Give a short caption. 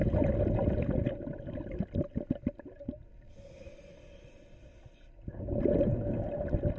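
Scuba diver breathing underwater through a regulator.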